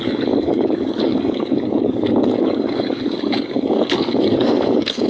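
Steady rumbling noise aboard a small fishing boat at sea, with scattered light clicks and knocks.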